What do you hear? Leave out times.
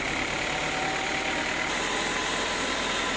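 Multi-cylinder engine that belt-drives a band sawmill, running loud and steady to power the saw.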